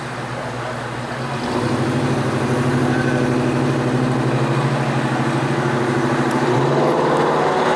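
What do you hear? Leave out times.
Classic hot-rod or muscle-car engine running at low revs with a pulsing exhaust note.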